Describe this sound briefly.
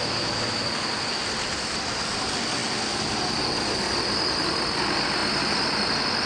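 Street traffic: buses and cars passing on a wet road, a steady hiss of tyres and engines.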